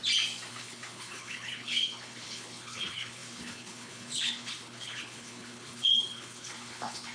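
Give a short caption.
Scarlet macaw making soft, quiet chattering sounds, broken by a few short sharp squeaks.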